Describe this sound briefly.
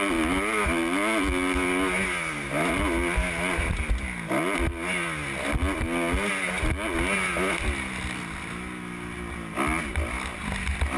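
Kawasaki KX250 motocross bike engine revving hard, its pitch rising and falling again and again as the rider throttles on and off around the track, heard from a helmet-mounted camera with rumbling wind noise underneath.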